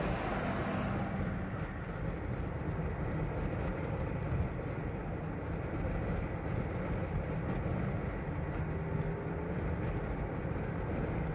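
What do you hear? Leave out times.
Steady road and engine noise of a car driving at highway speed, heard from inside its cabin.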